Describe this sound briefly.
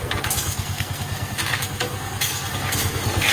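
The engine of a concrete mixer runs steadily while its drum turns, with shovels scraping and knocking into gravel and stones clattering into basins.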